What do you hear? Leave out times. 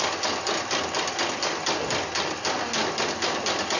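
CNY E900 portable computerized embroidery machine stitching a design, its needle going up and down in a rapid, even clatter. It gets a little quieter after about the first two-thirds.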